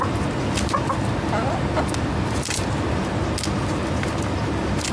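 Chickens clucking softly a few times in the first couple of seconds, then several sharp clicks as the hens peck and tear at a hand-held lettuce leaf.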